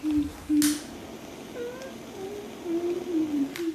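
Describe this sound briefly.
A voice humming a slow, wandering tune in a small room.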